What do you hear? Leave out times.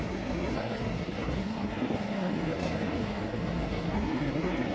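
Freight train of empty stanchioned flat wagons rolling steadily past on the rails, a continuous rumble and clatter of wheels on track.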